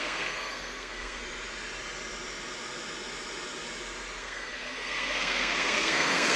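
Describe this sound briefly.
White noise played from a phone's speaker, picked up by a condenser microphone as the phone is moved around it.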